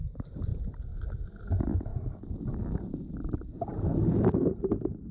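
Muffled underwater sound from an action camera held under shallow sea water: low, irregular sloshing and gurgling of water moving against the camera housing, with scattered knocks, louder about three and a half seconds in.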